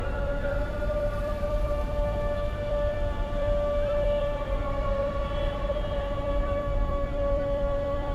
Soundscapes > Urban
Inde voiture et chant 2
In Jaipur, India,9PM 08/08/2016 Cars klaxons and a man sing